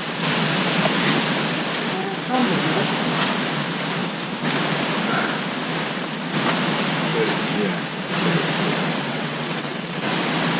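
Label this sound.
insect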